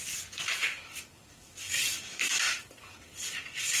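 Pages of a Bible being turned by hand: faint paper rustles in three or four short bursts.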